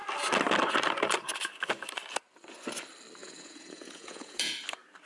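Camera handling noise: rustling and a dense run of clicks and knocks as a handheld camera is picked up and moved in close to a plate. The noise cuts off suddenly about two and a half seconds in, and only faint scattered handling sounds follow.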